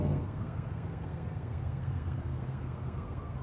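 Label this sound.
siren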